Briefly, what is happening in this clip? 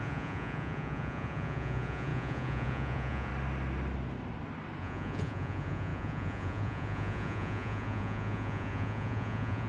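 Air-cooled Deutz F4L912 four-cylinder diesel of an Otokar M-2000 minibus running steadily under way, heard from inside the cab.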